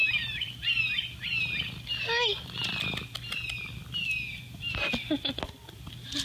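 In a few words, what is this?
bird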